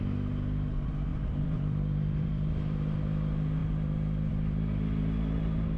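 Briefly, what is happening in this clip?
Yamaha MT-09 SP motorcycle's three-cylinder engine running on the road.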